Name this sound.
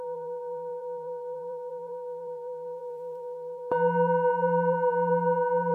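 singing bowl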